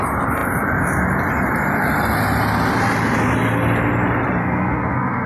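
A motor vehicle's engine passing on the street. Its low hum swells to a peak about three seconds in, then fades, over steady street traffic noise.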